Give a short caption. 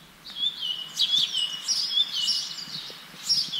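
Birds singing in woodland.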